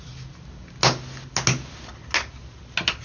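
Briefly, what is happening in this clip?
Sharp plastic clicks and snaps from a small Play-Doh tub being handled and opened, a few loud snaps among quieter ticks and taps.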